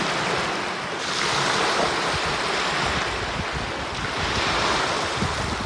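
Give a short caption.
Small waves breaking and washing up onto a sandy beach.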